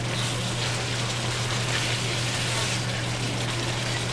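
Browned onions, ginger-garlic paste and whole spices frying in oil in a wok, a steady sizzle.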